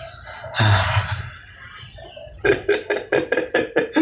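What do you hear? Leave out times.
Eating noises from a bowl of instant noodles: a few sharp clicks of a fork against the glass bowl and a brief burst of mouth noise.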